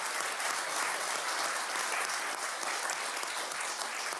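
A roomful of people applauding, a steady dense patter of many hands clapping.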